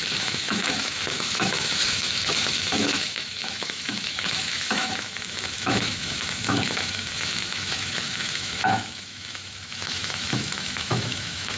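Chicken tenders and sliced vegetables sizzling in a wok while a spatula stirs and tosses them, scraping and clacking against the pan many times. A louder knock about eight and a half seconds in, after which the sizzle briefly drops.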